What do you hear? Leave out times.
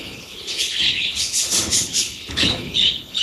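A flock of budgerigars (Australian parrots) chirping and chattering continuously in an aviary, with several flurries of wings flapping as birds take off.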